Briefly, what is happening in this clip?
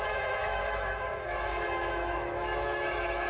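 Air horn of a Canadian National diesel-electric freight locomotive (SD60 CN 5419 leading) sounding the grade-crossing signal: long, long, short, long.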